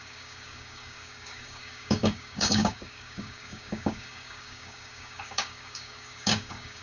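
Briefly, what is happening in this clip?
Plastic parts of a Transformers Studio Series Deluxe Bumblebee figure clicking and knocking as the toy is forced together into its Beetle car mode. There are a handful of sharp clicks.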